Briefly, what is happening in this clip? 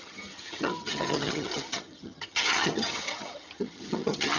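Irregular sharp clinks and knocks throughout, mixed with a person's voice at times.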